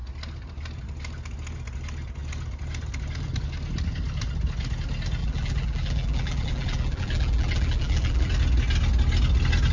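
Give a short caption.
The truck's 366 gas V8 engine running steadily.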